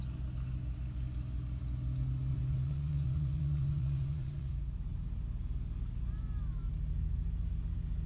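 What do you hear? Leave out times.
Off-road vehicle engine running with a low, steady drone, its pitch stepping up and down a few times as the revs change.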